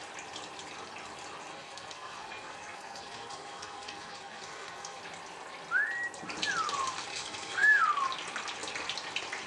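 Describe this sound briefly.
Water streaming from a small handheld shower head and splashing steadily onto the plastic floor tray of a budgie's cage.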